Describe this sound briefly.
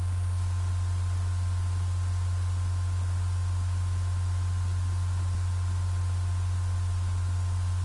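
Steady low electrical hum, with faint high steady tones above it.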